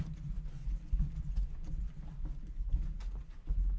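Cloth wiping marker off a glass lightboard: a continuous run of rubbing strokes with low, uneven thuds from the glass.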